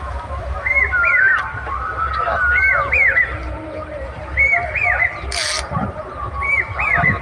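A bird singing the same short phrase over and over, about every two seconds: two or three quick rising-and-falling whistled notes, then a lower drawn-out note. A brief rustling noise comes a little past halfway.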